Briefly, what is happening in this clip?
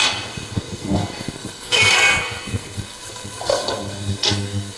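Stainless steel bowls and pots clattering: a few scattered clinks and knocks.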